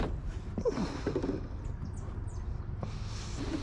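A rubber boot stepping into a small flooded fibreglass speedboat: a few short squeaks and knocks against the hull, then water sloshing in the flooded cockpit.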